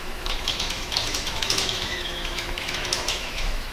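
Typing on a computer keyboard: a run of light, irregular keystrokes.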